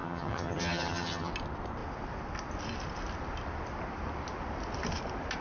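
Scattered small clicks and rustles of dry ice pellets being handled and dropped one by one into a rubber balloon, over a steady low rumble.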